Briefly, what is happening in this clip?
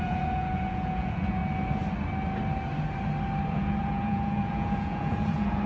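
Odakyu 3000-series electric train heard from inside the car: a whine from its traction motors rises slowly in pitch as the train gathers speed, over a steady low rumble of wheels on rail.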